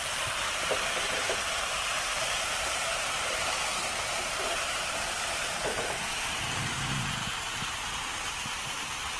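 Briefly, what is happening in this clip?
Meatballs sizzling steadily in a hot frying pan.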